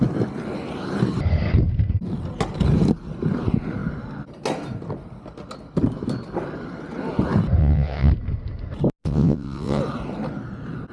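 Skateboards rolling over skatepark ramps and concrete, wheels rumbling, with sharp clacks and knocks of boards landing and hitting the ramps. The sound cuts out for an instant near nine seconds in.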